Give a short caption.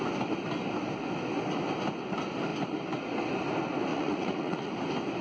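Steam locomotive 60163 Tornado, an LNER Peppercorn A1 Pacific, passing through a station.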